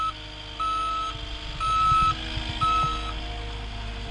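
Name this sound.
backup alarm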